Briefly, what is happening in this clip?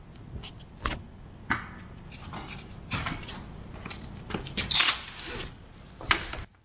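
Scattered clicks and knocks of plastic grille trim and its clips being worked.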